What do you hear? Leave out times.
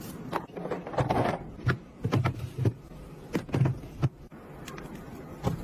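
Household items being handled and set down, among them plastic food-storage boxes going onto fridge shelves: a run of irregular clicks, taps and knocks.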